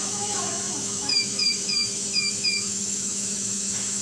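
A medical equipment alarm gives a quick run of five short, high beeps about a third of a second apart. Under the beeps are a steady hiss and a low hum.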